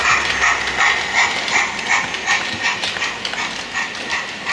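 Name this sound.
model steam locomotive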